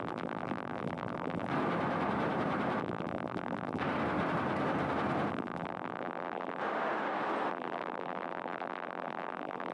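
Loud, steady din of a waste-sorting plant's conveyor belts and sorting machinery running, with a continuous rattle. The deepest rumble thins about six seconds in.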